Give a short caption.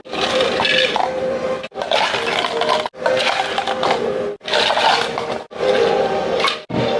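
Ice cubes scooped and dropped into clear plastic cups, clinking and rattling against the plastic, in a string of short takes that break off abruptly several times.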